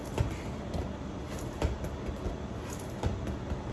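A light plastic football knocking and rolling on a tiled floor: a few soft, irregular taps over a steady low background rumble.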